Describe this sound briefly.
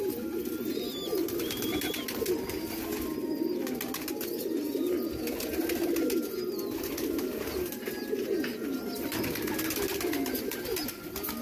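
A flock of domestic pigeons cooing continuously, many low, warbling coos overlapping, with scattered sharp clicks among them.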